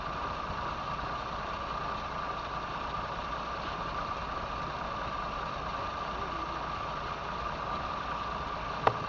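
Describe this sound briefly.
Boat's inboard engine idling steadily, heard close up, with a constant whine over the running noise.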